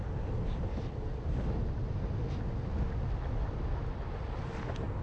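Steady wind buffeting the microphone during an electric skateboard ride, over the rumble of the board's 4-inch rubber wheels rolling on cracked asphalt.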